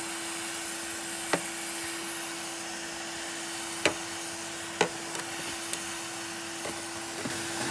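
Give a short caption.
PYE BV6 vacuum cleaner running with a steady motor hum while vacuuming car carpet, with a few sharp clicks along the way.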